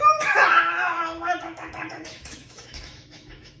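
A woman's drawn-out laughing cry in the first second and a half, followed by softer laughter.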